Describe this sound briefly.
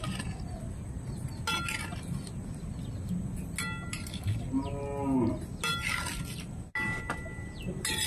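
Steel spatula clinking and scraping against a metal karahi of curry as it is stirred, some knocks ringing briefly.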